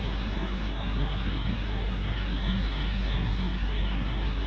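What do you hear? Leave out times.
Royal Scot class steam locomotive 46100 letting off steam.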